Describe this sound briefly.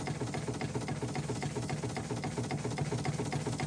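Steam launch's steam engine running steadily with a fast, even beat.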